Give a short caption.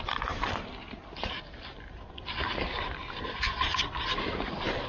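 Rustling of wet leaf litter with scattered twig snaps and scrapes as someone pushes through fallen branches on the forest floor.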